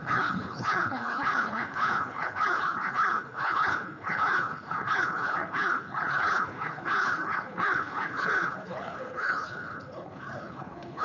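A chorus of many overlapping animal calls, each a short rise and fall in pitch, repeated several times a second and thinning out near the end.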